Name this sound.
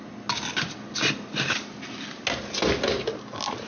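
blender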